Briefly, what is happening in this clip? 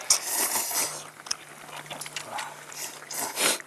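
People slurping and chewing ramyeon noodles: a string of short noisy slurps.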